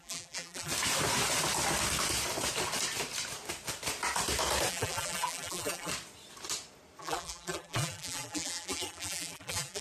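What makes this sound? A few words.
bird bathing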